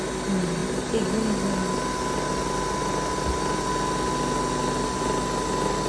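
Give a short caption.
Nespresso Vertuo Plus capsule machine brewing: a steady motor hum with a constant whine, from the capsule being spun and water pumped through it as coffee pours into the cup.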